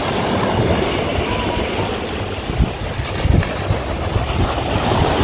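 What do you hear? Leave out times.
Small ocean waves breaking and washing up the sand at the water's edge, a steady rush and fizz of surf.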